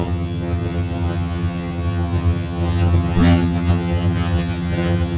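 Diesel engine of a tracked hydraulic excavator running with a steady low rumble, with one brief louder knock about three seconds in.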